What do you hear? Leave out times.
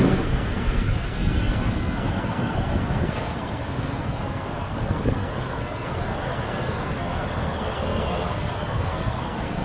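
Busy city street traffic: a steady rumble of engines and tyres.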